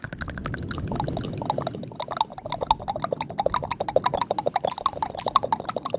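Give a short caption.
ASMR mouth sounds made right at the microphone: fast wet clicking and smacking of lips and tongue.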